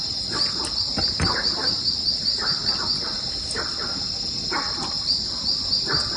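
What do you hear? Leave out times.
Steady high-pitched insect chorus in the forest.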